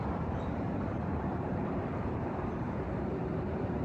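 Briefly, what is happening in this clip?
Steady city road-traffic noise: a continuous rumble and hiss of passing vehicles, with no train going by.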